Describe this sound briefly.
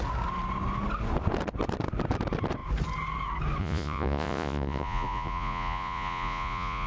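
BMW M3 drifting, heard from inside the cabin: tyres squealing in a long steady whine over the running engine.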